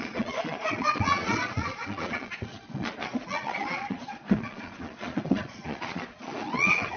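People laughing and talking, children's voices among them, with a few sharp knocks.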